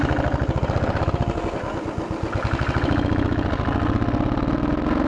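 Motorcycle engine running at low road speed, with a steady rapid exhaust pulse. Its note rises through the second half and drops back near the end.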